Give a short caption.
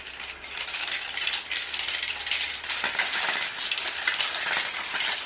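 Glass marbles rolling and clattering down a tall plastic marble-run tower.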